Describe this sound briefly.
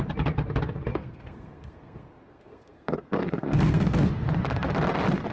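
Aerial fireworks shells bursting overhead.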